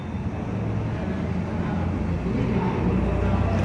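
Low, steady rumbling background noise that grows gradually louder, with a brief faint squeak of a marker on a whiteboard at the very start.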